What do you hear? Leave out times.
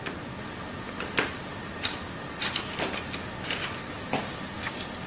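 A few faint, scattered light taps and ticks as a small stencil brush is dipped into paint and dabbed on a wooden paint stick.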